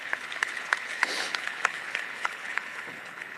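Audience applauding, with single claps standing out from the patter, dying away near the end.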